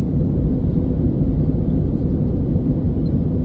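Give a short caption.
Steady cabin noise of an Airbus A320neo in flight, heard from a window seat over the wing: its Pratt & Whitney geared turbofan engines and the rush of airflow, a dense low rumble that stays even throughout.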